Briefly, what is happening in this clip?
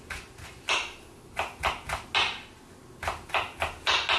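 Kitchen knife mincing garlic on a cutting board.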